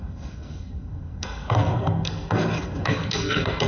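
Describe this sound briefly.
Small plastic toy pots, lids and utensils being handled: clusters of light clicks, taps and rubs as pieces are picked up, set down and fitted together.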